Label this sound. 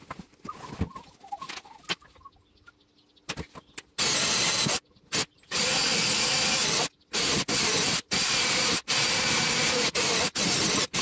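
drill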